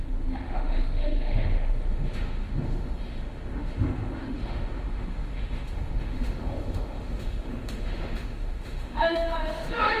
at the main station on midday - the emptyness of the gangway underneath the tracks, a train passing by, some schoolgirls parloring
soundmap nrw - social ambiences and topographic field recordings